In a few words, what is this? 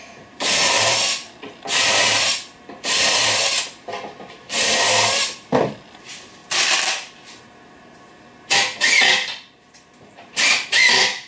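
cordless drill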